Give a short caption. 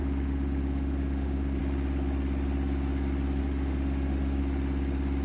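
Engine and deck-wash pump running steadily, with a high-pressure water jet hissing.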